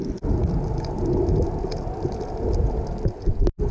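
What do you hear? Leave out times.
Muffled underwater sound picked up by an action camera in a waterproof housing: a splash as the camera goes under.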